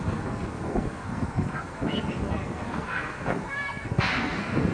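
Wind buffeting the microphone, with a few short high-pitched animal calls in the middle and a rush of gusty noise lasting about a second near the end.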